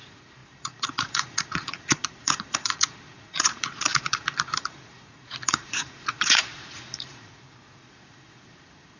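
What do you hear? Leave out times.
Typing on a computer keyboard: quick runs of key clicks in short bursts with brief pauses between them, as lines of code are entered.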